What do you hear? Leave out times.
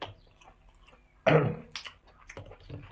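Close-up eating sounds: crisp bites and crunchy chewing of a raw green vegetable stalk, heard as many irregular sharp clicks.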